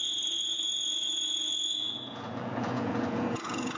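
Wood lathe spinning a small maple drawer pull, with a steady high whine, then the rough scraping of a turning tool cutting the spinning wood from about two seconds in. The sound shifts abruptly again shortly before the end.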